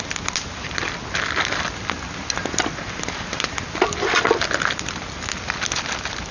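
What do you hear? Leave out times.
Handling of metal camp cookware and plastic bags: sharp clicks and knocks of a tin and its lid against metal pans, with rustling and crinkling of plastic wrapping.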